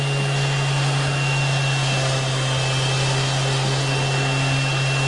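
Parkside PEXS 270 C3 random orbital sander running with its pad pressed against a block of wood: a steady motor hum with a high whine over it. Near the end the whine falls and the sander winds down.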